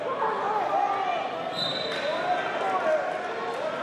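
Coaches and spectators shouting over one another during a wrestling bout, with a few dull thuds of the wrestlers on the mat.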